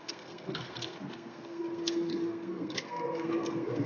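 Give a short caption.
Seibu 2000 series electric train running, heard from inside the car: a steady hum from the traction equipment over the rumble of the wheels.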